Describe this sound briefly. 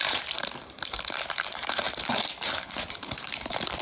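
A baseball card pack's foil wrapper being torn open and crinkled by hand.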